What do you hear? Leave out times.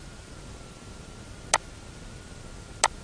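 Computer mouse button clicking: about nine sharp single clicks at irregular intervals, two of them coming in quick pairs.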